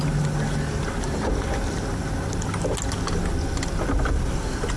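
Wind and choppy water around a small Gheenoe skiff, with a few faint clicks and knocks about midway.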